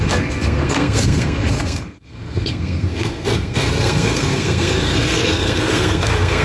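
Snap-off utility knife scoring a board along a straightedge, a steady scraping with a sharp click about half a second in, over a steady low hum.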